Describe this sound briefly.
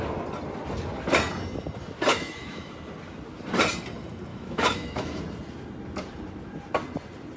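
Freight train of loaded container wagons rolling slowly past.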